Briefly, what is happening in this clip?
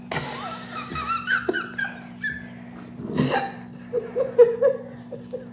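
People laughing at the table.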